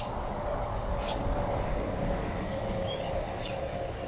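Outdoor background noise: a steady low rumble with a faint steady hum, and a few short bird chirps.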